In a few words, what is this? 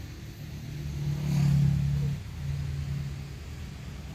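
vehicle engine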